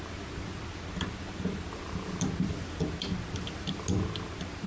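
Small, irregular clicks and taps of a white plastic toothed ring being fitted and pressed into place around the cartridge stem inside the chrome body of a TOTO single-lever mixer tap. There are about seven clicks, the loudest about four seconds in.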